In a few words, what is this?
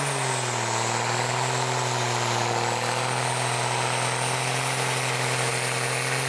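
diesel truck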